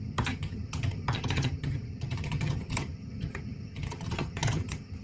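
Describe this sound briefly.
Fast, continuous typing on a Varo V87 mechanical keyboard fitted with Varo Silent Brown silent tactile switches (48 g).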